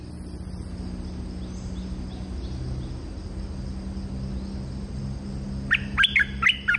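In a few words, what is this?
bulbul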